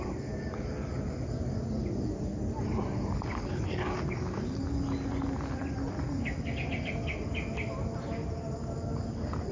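Crickets chirping in a steady high drone. About six and a half seconds in, a bird gives a quick run of short repeated notes.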